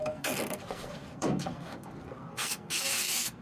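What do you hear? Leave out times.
A ratchet wrench clicking in short strokes as the new NOx sensor is tightened into the exhaust.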